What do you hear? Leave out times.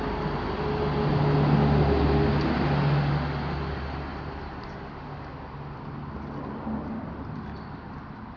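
Cars passing on a road.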